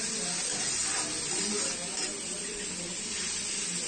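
Chopped onions sizzling in butter and oil in a metal kadhai, stirred with a steel spatula that scrapes the pan now and then. A steady frying hiss as the onions cook toward light golden.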